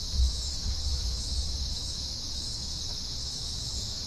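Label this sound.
insects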